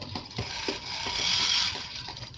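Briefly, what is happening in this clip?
Electric motor and gearbox of a homemade 1:10 scale RC crawler whining as the truck drives over mud and debris, with gear chatter.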